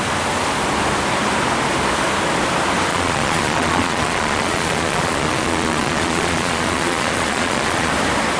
Soundwalk from one museum (HdG) to the other museum beneath (Staatsgalerie) and back.
Stuttgart, Deutschland, 15 August 2011, 11:30